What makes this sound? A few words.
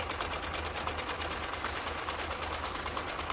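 toy motor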